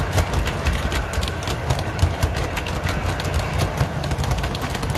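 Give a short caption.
O gauge three-rail model freight train rolling past: a steady low rumble of the cars' wheels on the track with constant rapid clicking.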